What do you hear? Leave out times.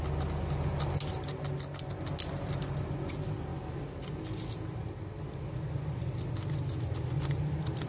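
Soldering iron tip working along the solder joints of a hard drive circuit board, making faint scratchy ticks and small clicks over a steady low hum.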